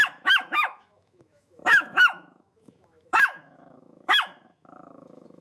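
A small dog yapping at a window: seven sharp, high-pitched barks, a quick run of three, then two, then two single barks. A faint low buzzing sound lies between the last barks.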